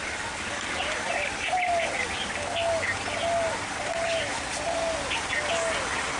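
Birds calling faintly: one bird repeats a short whistled note over and over, about one or two a second, starting about a second in, with scattered higher chirps from other birds.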